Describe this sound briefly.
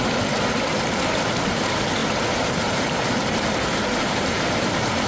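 Shallow river water running steadily, an even rushing noise.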